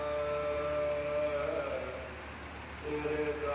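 A man's voice chanting Sikh devotional simran in long, steady held notes. The first note breaks off about two seconds in, and a second held note starts a second later.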